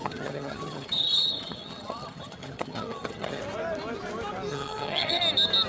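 Voices shouting and calling out at an outdoor football match. Two brief shrill high sounds, about half a second in and near the end, are the loudest moments.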